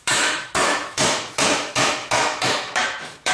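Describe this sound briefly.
A red teardrop-headed mallet beating aluminium sheet over the hollow of a wooden stump.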